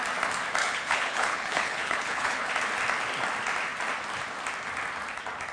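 Audience applauding, starting at once and slowly fading toward the end.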